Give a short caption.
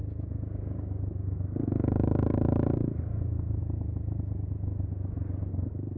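Honda MSX125 (Grom) single-cylinder four-stroke engine breathing through a TYGA full stainless race exhaust with carbon can, heard from the rider's seat while riding.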